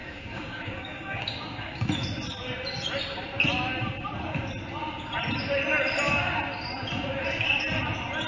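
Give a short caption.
Basketball bouncing on a hardwood gym court amid players' and spectators' voices, all echoing in the gym.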